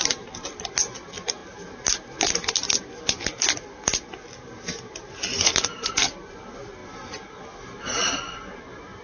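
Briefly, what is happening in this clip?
Blue painter's tape being peeled off a rigid plastic card holder and a trading card worked out of it.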